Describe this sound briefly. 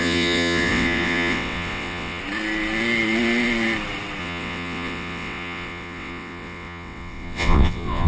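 Voices shouting and calling out over an outdoor football pitch.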